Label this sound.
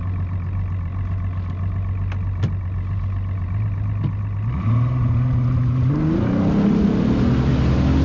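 outboard motor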